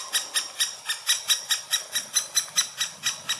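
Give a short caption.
Great spotted woodpecker nestlings giving their begging calls from inside the nest hole.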